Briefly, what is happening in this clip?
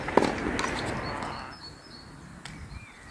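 Doubles tennis rally on an outdoor hard court: a few sharp pops of the ball off rackets and the court surface.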